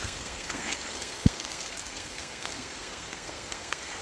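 Rain falling on orchard trees and grass: a steady, even hiss dotted with faint drop ticks. A single dull knock about one and a half seconds in.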